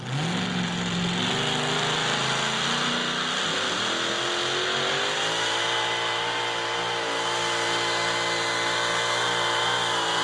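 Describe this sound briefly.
Supercharged engine of a Pro Modified pulling tractor running flat out under load through a pull.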